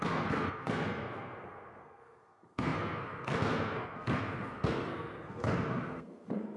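A basketball dribbled on a wooden gym floor: sharp bounces roughly every half second, with a pause of about two seconds after the first three, about nine bounces in all. Each bounce rings on in the big hall's echo.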